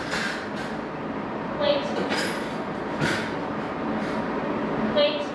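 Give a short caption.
Wire doors of plastic dog crates rattling and clanking as they are unlatched and handled, with sharp metallic clicks scattered through.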